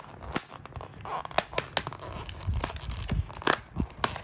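Clear plastic takeaway container being pried open by hand, its lid crackling with many sharp, irregular clicks, along with the rustle of the food box being handled.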